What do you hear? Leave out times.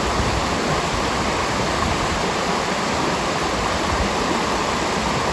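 Shallow rocky stream running over stones and small cascades: a steady, even rush of water.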